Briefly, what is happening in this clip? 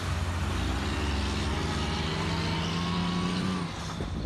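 Mack Granite dump truck's diesel engine pulling away under load, its pitch slowly rising.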